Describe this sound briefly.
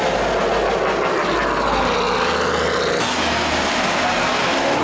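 Subaru Impreza time-attack race car's flat-four boxer engine running at low revs, its pitch wavering.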